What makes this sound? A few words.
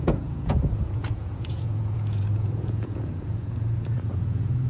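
car door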